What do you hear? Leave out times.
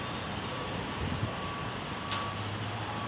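Steady background noise picked up by an earphone microphone.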